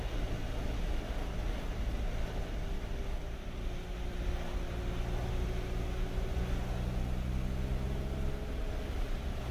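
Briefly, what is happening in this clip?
Motorcycle engine running steadily on the move.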